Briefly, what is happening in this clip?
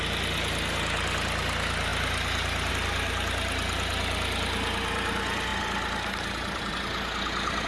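John Deere 5405 tractor's diesel engine running steadily at a little over 1000 rpm, driving a PTO generator, with a deep, even hum.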